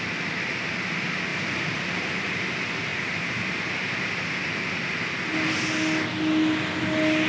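Electric underslung crane running under test: a steady machine hum and hiss, joined about five and a half seconds in by a low tone that pulses on and off a few times.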